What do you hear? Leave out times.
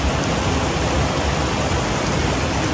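Steady rushing water noise, even and unbroken throughout.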